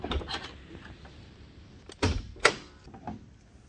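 Chevrolet Corvette C6 door latch and opening mechanism: a cluster of clicks about half a second in, then two sharp clunks a little after two seconds and a lighter knock near three seconds.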